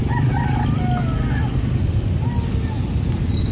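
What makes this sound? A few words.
rooster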